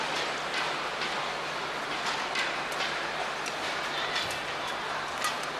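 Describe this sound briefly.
A badminton rally: sharp racket hits on the shuttlecock at irregular intervals over the steady murmur of a crowd in an indoor arena.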